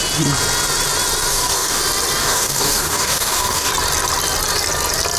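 Water poured in a stream into an electric multicooker's pot of frying spice paste, a steady splashing gush that stops just before the end.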